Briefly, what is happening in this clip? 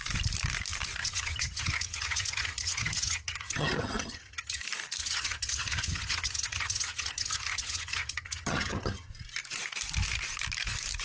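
Aerosol spray-paint cans hissing in a series of long bursts with short pauses between.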